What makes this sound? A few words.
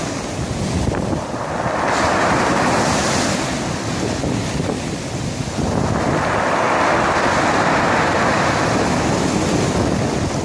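ocean waves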